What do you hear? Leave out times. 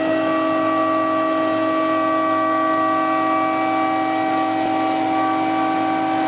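Liquid oxygen tanker trailer transferring its cryogenic load through a frosted hose: a loud, steady hiss with a steady whine of several pitches over it, from the pump and the rushing gas and liquid in the transfer lines.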